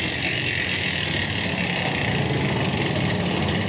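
Mountain bike rear hub's freehub ratchet buzzing as the wheel is spun by hand and freewheels: a rapid, steady run of clicks merged into one buzz. The hub's pawls have been modified for a louder 'wasp' buzz.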